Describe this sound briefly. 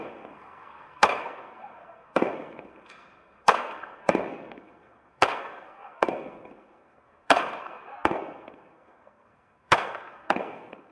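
Powerhouse Fireworks 'Shazam' 16-shot cake firing shot after shot.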